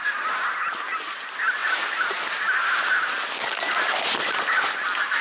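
A distant flock of wild geese keeps up a steady chatter of honking calls. From about three and a half seconds in, dry hay rustles and crackles as the hay blind is opened and hay is pushed off the shotgun barrel.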